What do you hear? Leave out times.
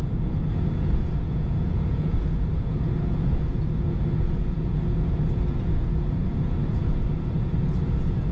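Steady low rumble heard inside the cabin of an Airbus A320 taxiing, from its jet engines and airframe, with a few faint steady hums over it.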